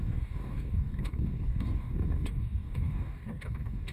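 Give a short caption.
Wind buffeting the camera microphone and water rushing along the hull of a Dufour 45e sailing yacht under way, a steady rough noise that swells and eases, with a few sharp clicks and knocks scattered through it.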